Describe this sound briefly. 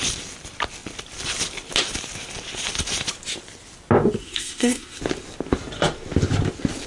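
Nitrile-gloved hands handling and crinkling small packets and paper items close to a microphone.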